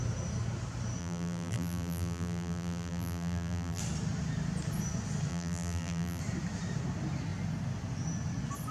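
Outdoor ambience: a steady low hum with a few faint, short high-pitched chirps and two sharp clicks, one about one and a half seconds in and one about three and a half seconds in.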